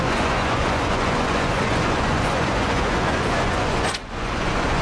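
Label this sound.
crowd ambience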